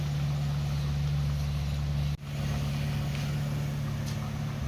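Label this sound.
diesel engine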